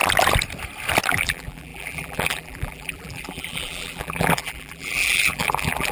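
Small sea waves splashing and sloshing against a waterproof action-camera housing held at the water surface, in irregular bursts, a few of them loud.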